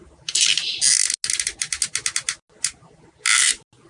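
Hot glue gun trigger clicking, a quick run of about eight clicks a second, with short scraping rustles from handling the craft pieces just before the clicks and again near the end.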